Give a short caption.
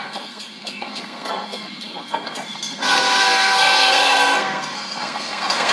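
BNSF diesel freight locomotive's air horn blowing a series of blasts for a grade crossing.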